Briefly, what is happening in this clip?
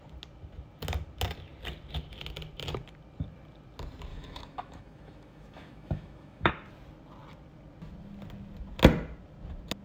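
Kitchen knife cutting through raw snow crab leg shell at the joints on a wooden cutting board: irregular sharp clicks and knocks of the blade on shell and board.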